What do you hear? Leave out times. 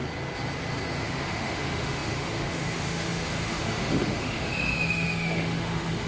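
New York City subway train of R68 cars running along the station platform: a steady rumble of wheels and motors on the track.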